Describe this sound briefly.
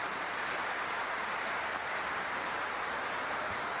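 Large audience applauding steadily in a big hall, a dense even clapping.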